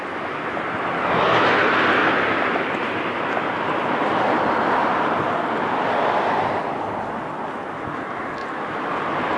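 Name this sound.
passing car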